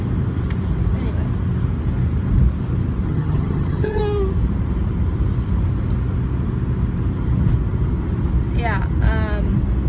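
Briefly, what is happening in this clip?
Steady road and engine noise inside a car driving at highway speed.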